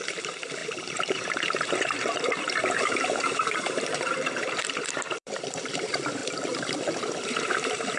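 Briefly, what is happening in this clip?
Underwater sound.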